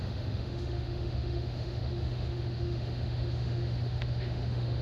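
A steady low mechanical hum with a faint higher steady tone above it, and two faint ticks about four seconds in; no gunshot.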